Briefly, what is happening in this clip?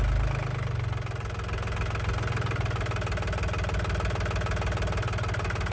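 Yanmar 4T90 diesel engine running steadily at a fast idle.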